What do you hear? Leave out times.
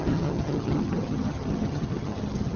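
Steady rain with two rolls of thunder.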